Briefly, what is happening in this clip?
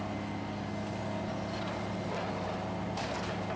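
Hydraulic excavator's diesel engine running steadily, with several bursts of crunching and clatter from demolition debris as the building is pulled apart.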